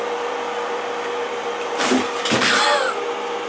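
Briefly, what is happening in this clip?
Steady machine hum with a constant pitched tone, like a running fan.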